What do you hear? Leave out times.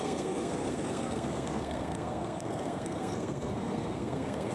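Steady rushing wind noise on a bicycle-mounted camera's microphone while riding.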